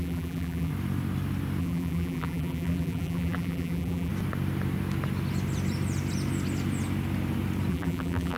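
A motor running steadily with a low, even hum. Faint, short high chirps of small birds come about five and a half to six and a half seconds in.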